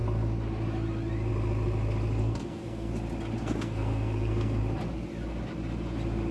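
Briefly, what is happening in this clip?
JCB 3DX backhoe loader's diesel engine running under working load, its pitch rising and falling as the bucket is worked.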